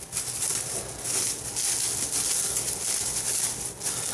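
Plastic wrap crinkling and rustling in the hands as a piece of roll butter is handled, in many short, uneven crackles.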